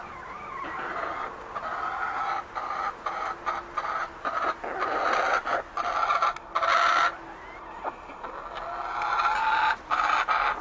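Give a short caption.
Chickens clucking and calling in a long run of short calls.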